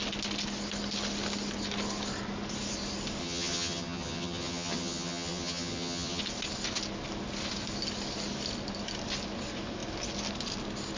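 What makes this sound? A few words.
spray paint can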